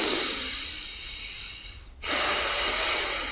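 A man taking two long, deep breaths close to the microphone, each about two seconds, the second following straight after the first.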